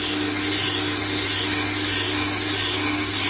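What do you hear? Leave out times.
Tormek sharpening machine running with a steady motor hum and a faint regular pulsing, while a knife is drawn slowly across its composite honing wheel.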